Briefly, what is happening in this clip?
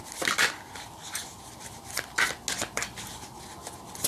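Tarot deck being shuffled by hand.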